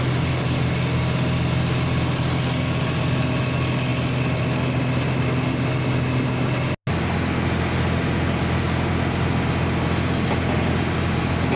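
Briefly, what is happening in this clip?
Kinnow orange waxing and packing machine running: a steady, loud mechanical hum of its electric motors, rollers and brushes.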